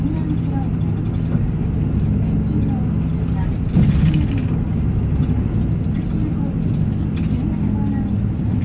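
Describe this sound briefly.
Isuzu Erga Mio (PDG-LR234J2) city bus's diesel engine running under way, its pitch climbing and dropping several times as the bus accelerates and changes gear.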